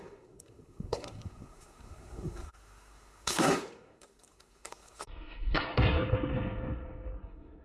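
Pressurised plastic drinks bottles, holding flour at 100 psi, bursting when shot: a faint crack about a second in, a sharp bang about three and a half seconds in, then a louder bang near six seconds followed by a long fading rush.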